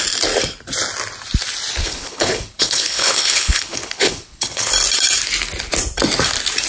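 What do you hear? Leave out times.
A few faint clicks of a small plastic toy being handled.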